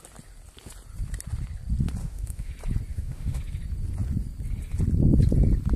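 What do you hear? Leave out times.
Footsteps walking on a dirt path.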